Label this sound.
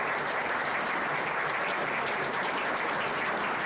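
applause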